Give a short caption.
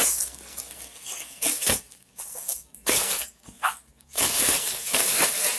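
Plastic shopping bags rustling and crinkling as clothes are handled and packed into them, in a string of short irregular bursts with brief pauses between.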